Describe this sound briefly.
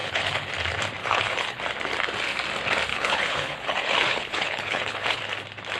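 Grey plastic courier mailer bag being handled and torn open by hand: steady crinkling and rustling of the plastic with many sharp crackles.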